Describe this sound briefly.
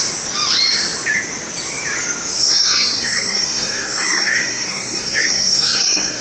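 Several songbirds chirping and calling over one another in a continuous chorus of short calls.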